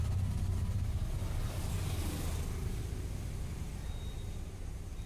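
Low engine rumble of a passing motor vehicle, loudest at first and slowly fading away.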